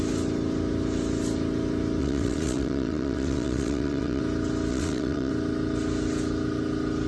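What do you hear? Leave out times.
A steady machine hum made of several held tones.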